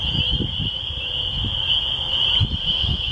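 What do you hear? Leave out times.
A dense chorus of spring peepers, many high shrill peeps merging into one continuous ringing band.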